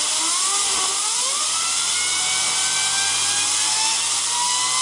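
Compressed air from a blow gun hissing into a ball bearing and spinning it up, so the bearing whines with a pitch that keeps rising, dipping briefly about a second in. The air is blowing loosened debris and coke out of the bearing as it is cleaned.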